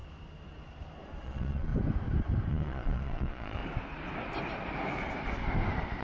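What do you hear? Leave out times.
Jet engines of two low-flying jet aircraft passing overhead.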